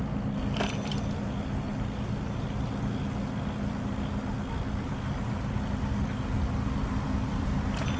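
Rolling noise of a bicycle ride: a steady low rumble with a low hum, a single click about half a second in, and the bike rattling over bumps near the end.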